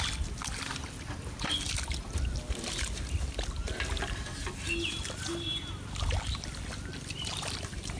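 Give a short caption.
Hands groping through mud and shallow water in a rice-field drain, searching for fish: scattered small splashes, wet squelches and dribbles at irregular intervals, over a low rumble.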